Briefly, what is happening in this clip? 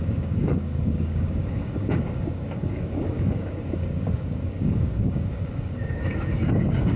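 Volvo EC210B excavator's six-cylinder turbo diesel running, with scattered metal clanks.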